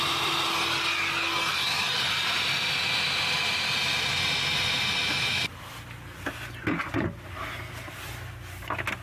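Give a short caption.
Handheld electric heat gun blowing steadily while it melts frost off a freezer's iced-up evaporator coil.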